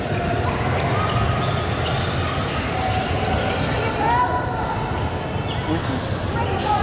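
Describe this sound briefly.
Basketball dribbling and bouncing on a hardwood gym floor during play, amid steady talk and calls from players and spectators in a large indoor hall.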